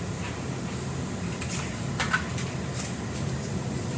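Steady low hum of laboratory equipment, with a few faint knocks and clicks as metal lab gear is handled.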